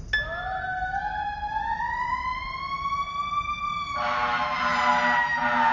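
Fire truck siren in a slow wail: it starts under half a second in, climbs steadily to its highest pitch about three and a half seconds in, then slowly falls. A steady horn blast joins it for the last two seconds.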